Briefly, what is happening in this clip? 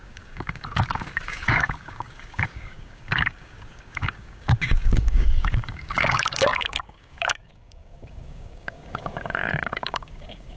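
Water sloshing and gurgling around a camera held at and just below the sea surface by a swimming snorkeler, with irregular knocks and splashes.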